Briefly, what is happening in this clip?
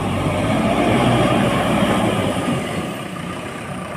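JCB 4DX backhoe loader's diesel engine working under load, revving up and easing off in repeated cycles as the front bucket digs into the sand pile and lifts.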